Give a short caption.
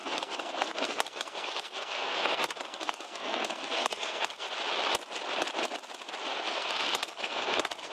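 A mascletà's aerial firecrackers bursting in a dense, rapid, unbroken string of sharp bangs and cracks.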